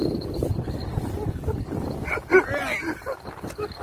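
Low rumbling noise, like wind on the microphone, with a few short, high, wavering vocal cries about two and a half seconds in.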